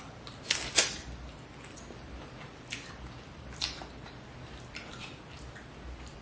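Snow crab leg shells cracking and snapping as they are broken apart, heard as separate sharp clicks, the two loudest about half a second in. Near the end kitchen scissors snip into a crab leg.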